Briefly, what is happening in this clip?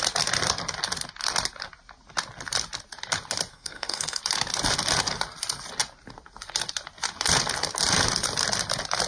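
Thin clear plastic bag crinkling and rustling in the hands as it is opened and pulled off a figure.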